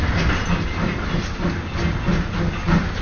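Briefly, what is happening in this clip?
Small steam train running, heard from its carriage: a steady rumble with the wheels clicking and clattering over the rail joints.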